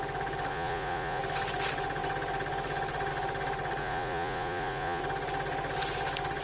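Film projector running: a steady, rapid mechanical clatter over a constant hum, with a couple of brief ticks.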